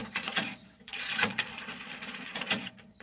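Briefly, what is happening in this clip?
Telephone in a phone booth being used.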